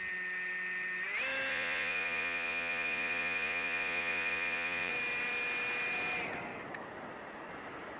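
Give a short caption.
Brushless electric motor of an RC glider (Turnigy AerodriveXp 35-48, 1100 Kv, on 6S LiPo) whining at high power.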